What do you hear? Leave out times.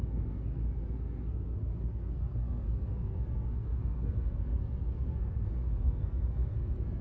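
Steady low rumble of a car driving along a highway, heard from inside the cabin: road and engine noise with no distinct events.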